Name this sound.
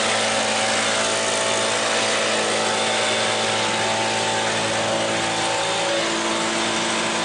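leaf blower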